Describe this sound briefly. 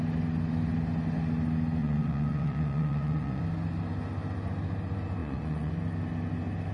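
Small crawler rice combine harvester running as it cuts standing paddy: a steady, continuous engine drone with a strong low hum.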